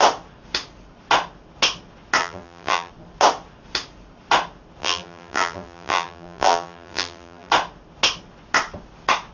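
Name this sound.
hand clap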